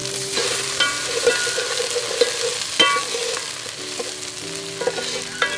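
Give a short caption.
Pounded yellow herb paste sizzling as it fries in hot oil in an aluminium pot, stirred with a metal ladle that clinks and scrapes against the pot several times, each clink ringing briefly.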